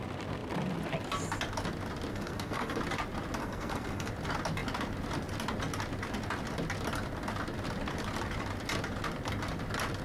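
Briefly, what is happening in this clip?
Rain falling steadily, with many individual drops ticking sharply on a hard surface.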